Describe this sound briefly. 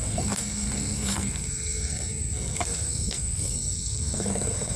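RC scale crawler truck working slowly over rocks and a log.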